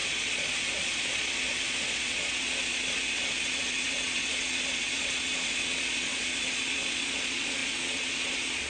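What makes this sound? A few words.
blender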